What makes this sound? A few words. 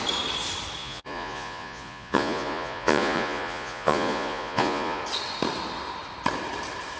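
tennis ball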